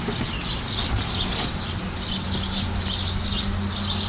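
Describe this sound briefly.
Outdoor background of small birds chirping steadily.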